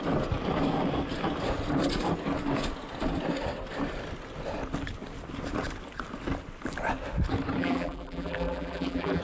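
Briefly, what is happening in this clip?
Votec 29er mountain bike ridden over a rough trail: constant tyre noise from the ground with frequent knocks and rattles from the bike.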